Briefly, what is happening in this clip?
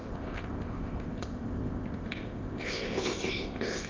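Close-miked eating sounds: biting into soft, saucy food, with wet squishing, sucking and small mouth clicks.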